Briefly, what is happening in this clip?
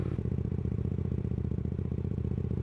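2011 Hyosung GT250R EFI's 250 cc V-twin engine through a Musarri slip-on silencer with its baffle removed. After a faint hum.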